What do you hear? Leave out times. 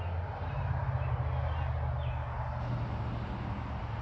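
A motor vehicle's engine running with a steady low hum, growing louder as it begins.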